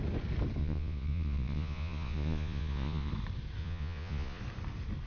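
Wind buffeting the microphone: a steady, dense low rumble with a hiss above it and no clear engine note.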